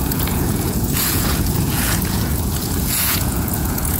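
Open fire burning through the wooden frame of a reclining loveseat: a steady low rumble with scattered small crackles, and two brief bursts of hiss, about a second in and just after three seconds.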